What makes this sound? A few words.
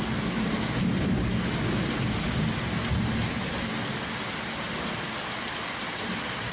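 rain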